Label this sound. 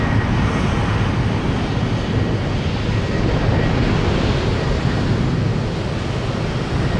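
jet engine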